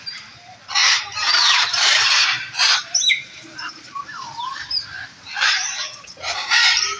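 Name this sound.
small birds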